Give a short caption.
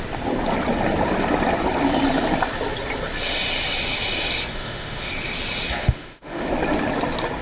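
A scuba diver breathing through a regulator underwater.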